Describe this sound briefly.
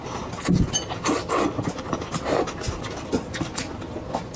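Close-up eating sounds: chopsticks clicking against a bowl while noodles are slurped and chewed. They come as many short, irregular clicks and smacks.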